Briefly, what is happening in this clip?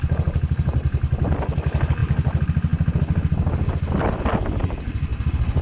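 Motorcycle engine running under way with a steady, rapid low pulse, over a rough gravel track, with frequent knocks and rattles from the bumpy surface.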